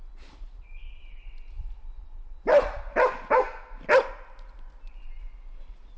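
A Norwegian grey elkhound barking four times in quick succession about three seconds in.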